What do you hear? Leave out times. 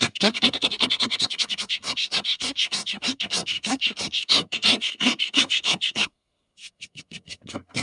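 Disc sander running briefly against a wooden bayonet grip scale.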